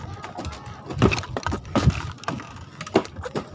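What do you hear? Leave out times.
Footsteps in flip-flops on a bamboo-slat bridge.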